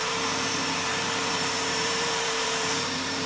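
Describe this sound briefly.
Benchtop drill press spinning a homemade sanding drum, a steady motor whine, with plywood being sanded against the drum.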